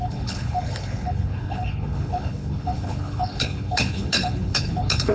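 Outdoor ambience during a buffet meal: a steady low rumble, a faint short note repeating about twice a second, and a few sharp clinks of plates and cutlery in the second half.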